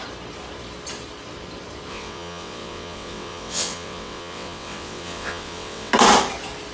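Kitchen utensils and dishes clinking: two light metallic clinks a couple of seconds apart, a small tick, then one much louder clank about five and a half seconds in that rings out briefly.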